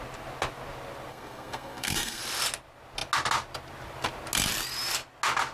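Cordless power driver spinning bolts out of the engine's tensioner bracket in short bursts, two strong ones about two and four and a half seconds in, with shorter bursts and clicks between, over a steady low hum.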